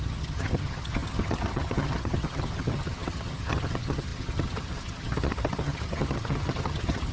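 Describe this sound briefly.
Heavy rain falling and drumming on an umbrella overhead: a dense, steady hiss thick with countless close drop impacts.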